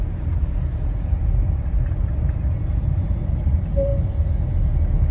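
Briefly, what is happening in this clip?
Steady low rumble of a car heard from inside its cabin.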